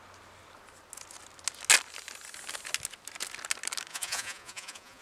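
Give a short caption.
Plastic packet of a Savage Gear soft shrimp lure crinkling as it is handled and opened.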